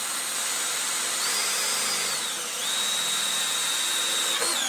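Cordless drill boring a small hole by hand through the side of a sheet-metal amplifier chassis, taken slowly. The motor whine rises and falls in pitch several times as the bit bites.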